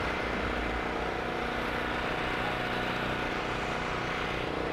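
Small gasoline engine of a portable generator running steadily at constant speed, with an even engine hum.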